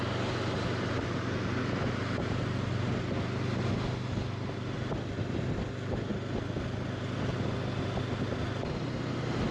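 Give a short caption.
Honda CB500X motorcycle's parallel-twin engine running at a steady cruising speed, with wind rushing over the rider's helmet microphone.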